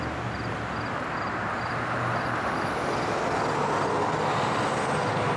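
Outdoor road traffic: a steady rush that swells about three and a half to four and a half seconds in, as a vehicle goes by. A faint high chirp repeats about twice a second.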